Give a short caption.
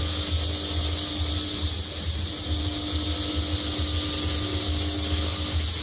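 SANCO SM-FB100NC horizontal boring and milling machine milling a steel mold core: steady spindle and cutting noise with a low hum, a few steady tones and a high hiss.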